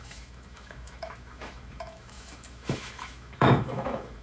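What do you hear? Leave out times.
Kitchen clatter of dishes and utensils being moved about.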